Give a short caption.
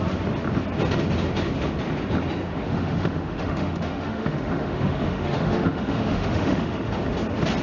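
New York City subway train running along the track, heard from inside the car: a steady loud rumble of wheels on rail with irregular clicking and clatter over the rail joints.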